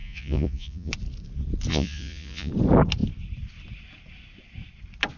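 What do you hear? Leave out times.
Wind rumbling on the microphone aboard a small boat.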